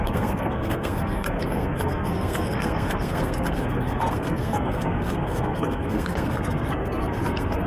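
Several small live-steam model engines running together, giving a faint, irregular clicking and ticking from their moving parts.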